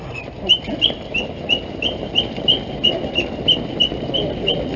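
A crowd of runners setting off together: a dense mass of footsteps and chatter, with a short high chirp repeating evenly about three times a second from about a second in.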